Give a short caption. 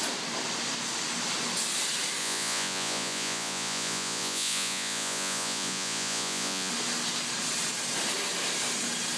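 Steady, loud din of hardwood sawmill machinery: conveyors, chain transfers and live rollers moving sawn cants, with a low hum that comes and goes.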